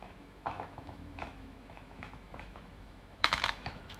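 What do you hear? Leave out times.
Wooden base-ten place-value blocks (thousand cubes and hundred squares) and bead bars being stacked back into wooden trays: irregular clicks and knocks of wood set on wood.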